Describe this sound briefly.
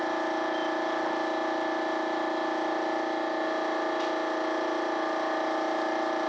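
A machine running steadily with a constant hum made of several unchanging tones, like an electric motor driving a fan or compressor. A couple of faint knocks sound over it.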